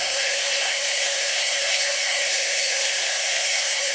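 A hair dryer on high, a heat gun and an angle grinder running together on one outlet: steady rushing air with a motor whine. About four seconds in the power cuts and the whine falls away as the motors spin down, because the Cybertruck's 20-amp bed outlet circuit has shut off from overload.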